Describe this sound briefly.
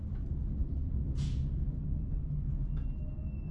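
Bergen light rail tram running, heard from inside the passenger car: a steady low rumble of the moving car.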